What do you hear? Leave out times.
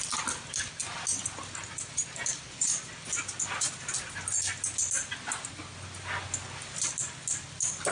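A dog moving about and sniffing as it searches a room for a scent: many faint, scattered clicks and ticks from its nails and gear. A low steady hum runs underneath.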